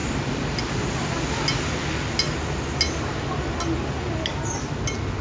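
Metal spoon clinking against a bowl while eating, several sharp light clinks over a steady low background rumble.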